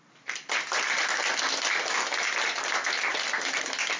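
Audience applause, starting suddenly about half a second in and continuing as dense, steady clapping from many hands.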